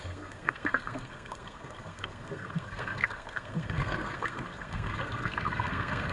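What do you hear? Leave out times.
Underwater sound of a scuba dive on a coral reef: a steady rushing water noise with scattered clicks.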